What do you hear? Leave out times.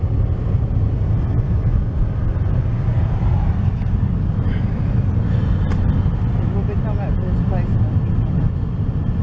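Steady low rumble of a car driving, engine and tyre noise heard from inside the cabin.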